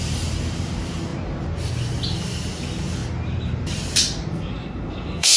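Lufkin steel tape measure blade being slowly pushed out unsupported in a standout test, with a single click about four seconds in. Near the end the blade buckles and falls, making a sudden loud metallic clatter that lasts under a second.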